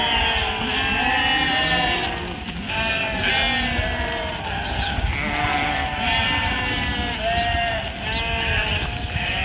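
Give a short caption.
A flock of sheep bleating, many overlapping calls one after another with no let-up, over a low rumble.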